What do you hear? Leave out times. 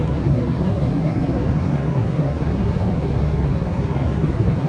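Light aircraft's piston engine and propeller running with a steady drone, heard from inside the cabin in cruise.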